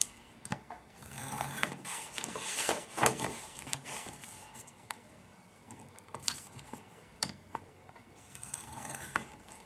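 Plastic scoring tool drawn along the groove of an Envelope Punch Board, scraping across the paper as the flap score lines are made. There are a few strokes of a second or so, with a few sharp clicks between as the paper and tool are set down and repositioned.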